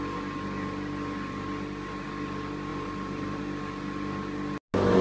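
Tyre retreading machine's electric motor running steadily, spinning a large tractor tyre against lever-held steel rollers: a steady hum with several even tones. It breaks off for an instant about four and a half seconds in, then comes back louder and rougher, close to the spinning rollers.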